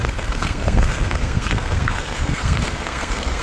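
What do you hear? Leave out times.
Heavy rain pouring onto a wet, flooded street, a dense steady hiss.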